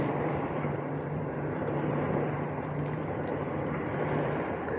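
A small boat's motor running with a steady low hum, under a wash of wind and water noise.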